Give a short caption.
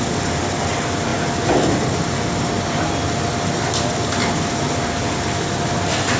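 Steady industrial machinery drone on an offshore platform, with a constant mid-pitched whine.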